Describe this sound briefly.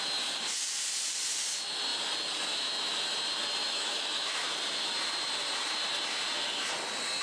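Union Pacific 844, a 4-8-4 steam locomotive, standing and hissing steam steadily.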